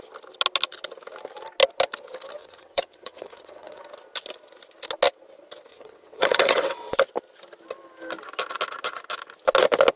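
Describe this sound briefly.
Hand tools and metal engine parts clinking, scraping and rattling as a Vespa scooter engine is taken apart on a workbench.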